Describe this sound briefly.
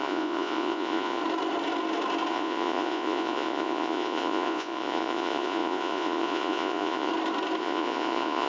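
Titan truck wheel polishing machine running: its electric motors and turning work table give a steady mechanical hum with several held tones over a whirring noise.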